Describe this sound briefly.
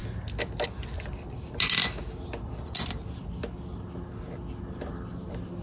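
Sharp metallic clicks and clinks of a ratchet and socket on the drain bolt of a 2001 Honda Helix scooter's final drive case as the bolt is loosened.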